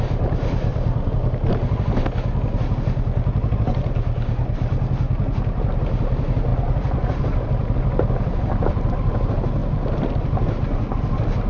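Kawasaki Versys 650's parallel-twin engine running steadily as the motorcycle is ridden slowly along a cobbled and dirt track.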